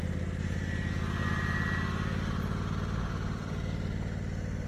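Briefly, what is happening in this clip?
Riding lawn mower's small engine running steadily close by.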